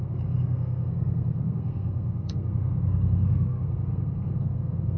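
Semi truck's diesel engine running as a steady low drone inside the cab, swelling slightly a little past halfway and then easing. A single sharp click sounds about two and a half seconds in.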